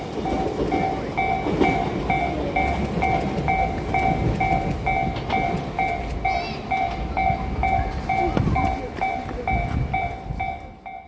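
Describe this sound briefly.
An EF65 electric locomotive hauling Odakyu 8000 series cars passes on the track.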